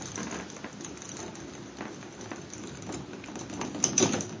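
Plastic balls rolling and clattering down the rod-and-connector track of a K'NEX ball machine: a light, uneven rattle of small clicks, with a louder burst of clicks a little after four seconds in.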